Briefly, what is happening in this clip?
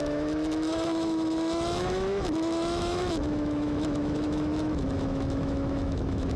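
Suzuki GSX-R1000 K7's four-cylinder engine under hard riding, heard from onboard.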